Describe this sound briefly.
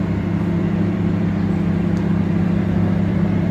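Electric fan oven running with a steady low hum.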